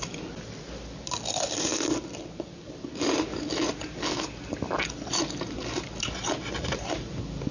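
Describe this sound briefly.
Crisp, juicy bilimbi (kamias) fruit being bitten and chewed close to the microphone.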